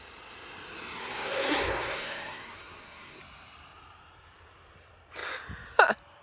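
Freewing 80mm electric ducted-fan L-39 model jet making a fast pass: its fan whine swells to a peak about one and a half seconds in, sweeping in pitch as it goes by, then fades away. Two brief, loud noises come near the end.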